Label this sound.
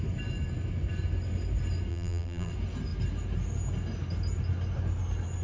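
train horn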